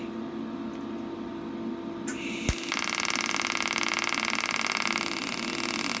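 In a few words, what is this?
welding arc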